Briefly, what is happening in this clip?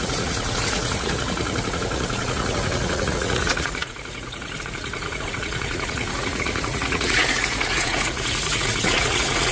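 Water rushing steadily out of a Tempest koi pond filter being flushed clean with its bypass valve open.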